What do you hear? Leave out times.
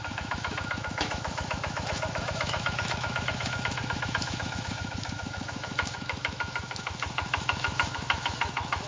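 Kubota RT120 walking tractor's single-cylinder diesel engine chugging steadily with a fast, even beat as it drives along.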